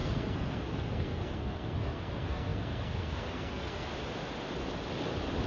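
Lake waves washing in, with wind rumbling on the microphone: a steady rushing noise with a heavy low rumble.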